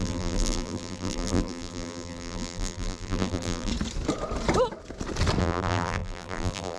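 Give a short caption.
Mountain bike riding down a dirt trail, heard from a bike-mounted camera: steady tyre and trail noise with the bike knocking and rattling over bumps.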